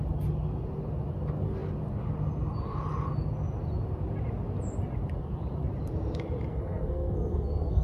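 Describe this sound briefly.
Outdoor background: a steady low rumble with a few faint, short high chirps, typical of birds.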